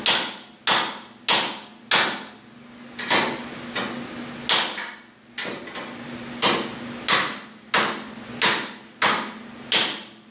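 Hand hammer striking repeatedly in a pickup truck's engine bay: about a dozen sharp blows at an uneven pace, each followed by a short ring.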